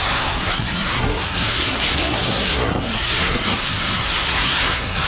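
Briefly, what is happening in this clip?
Wind buffeting a moving action camera's microphone as it skis down the slope.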